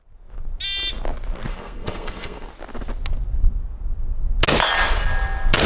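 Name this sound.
gunshot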